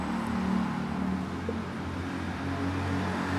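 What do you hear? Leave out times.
A motor running with a steady low hum, slightly swelling and easing.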